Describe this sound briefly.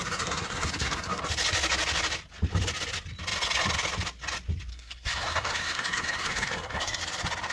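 Sandpaper rubbed by hand over the white-coated surface of a plastic jug, in stretches of scratchy strokes broken by short pauses.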